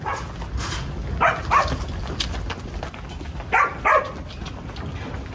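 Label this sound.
whistle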